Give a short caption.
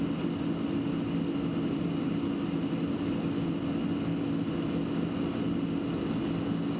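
Boeing 767-300's jet engines heard from inside the cabin over the wing during the climb: a steady, unchanging drone with a low hum held at a constant pitch.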